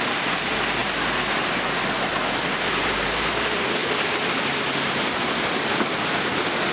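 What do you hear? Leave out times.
Steady rush of water, loud and unbroken: muddy floodwater pouring down a channel, with rain falling.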